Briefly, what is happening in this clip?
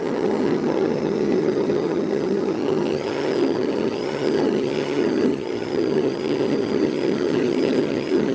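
Countertop blender running steadily, blending an avocado and milk smoothie, with a wavering high whine over the motor.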